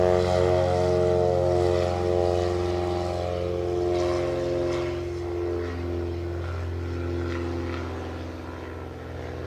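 Britten-Norman BN-2 Islander twin-engine propeller aircraft on its takeoff roll, engines at full power. The pitch sinks slightly and the sound fades a little as the plane moves away.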